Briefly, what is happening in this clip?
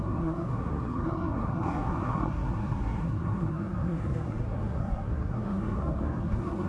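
Harley-Davidson motorcycle V-twin engines running at a steady highway cruise.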